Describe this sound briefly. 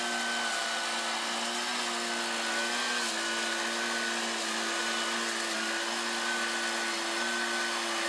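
Handheld petrol leaf blower-vacuum running steadily in vacuum mode, sucking stinging insects from a nest under the eave into its collection bag. Its pitch dips slightly a few times.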